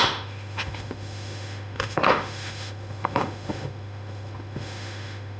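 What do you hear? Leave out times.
A handful of sharp cracks and clicks as chocolate-coated biscuit-and-caramel bars are handled and cracked open on a hard tabletop.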